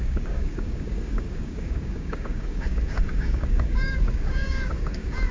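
Footsteps and scuffs on a dirt cave floor over a steady low rumble from a handheld camera being carried along. About four seconds in, and again near the end, come three short, high-pitched nasal sounds.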